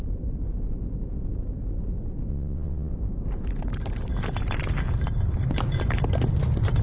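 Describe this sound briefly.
Deep, continuous earthquake rumble.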